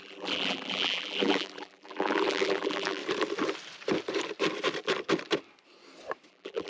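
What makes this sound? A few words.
crunching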